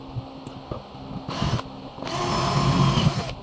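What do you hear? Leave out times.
Blind rivets being set in an aluminium cabinet frame: several sharp snaps and short bursts from the rivet tool.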